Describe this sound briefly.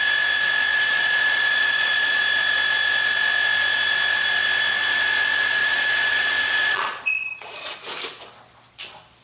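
Sprinkler alarm sounding during an alarm valve test.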